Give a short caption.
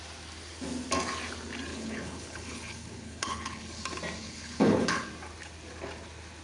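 Food frying and sizzling in oil in a metal karahi while a metal spatula stirs and scrapes it, with scattered clicks and knocks of the spatula against the pan.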